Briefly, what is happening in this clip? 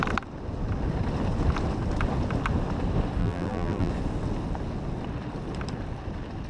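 Wind buffeting a GoPro's microphone as the mountain bike picks up speed on a dirt trail.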